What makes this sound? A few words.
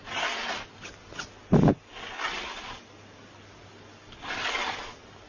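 cat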